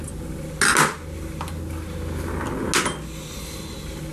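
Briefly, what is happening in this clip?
Hex driver and small screws clicking against the plastic spur gear and slipper clutch of an RC truck as the screws are backed out and set down on a tabletop.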